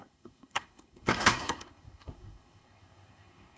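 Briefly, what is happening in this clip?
Key turning in the lock of a uPVC patio door and the lever handle clicking, with a few sharp clicks.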